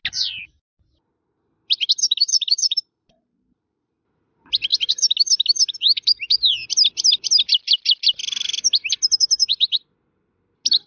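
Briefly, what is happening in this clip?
European goldfinch singing.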